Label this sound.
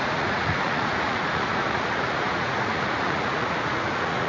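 waterfall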